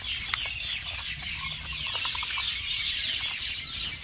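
A dense chorus of high, rapidly repeated chirps, each sliding down in pitch, with a few light clicks among them.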